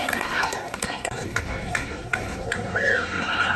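Several people at a baseball game talking and calling out, not close to the microphone. Through the middle there is a run of sharp clicks, roughly two or three a second.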